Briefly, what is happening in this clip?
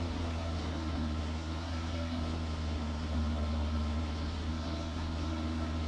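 Toyota 2SZ-FE 1.3-litre four-cylinder engine idling steadily, heard at the exhaust tailpipe just after a Wako's RECS intake-cleaner treatment, while the exhaust smokes white.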